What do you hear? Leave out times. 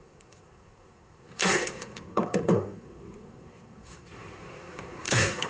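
Corded electric staple gun firing three sharp shots into thin lattice strips on plywood.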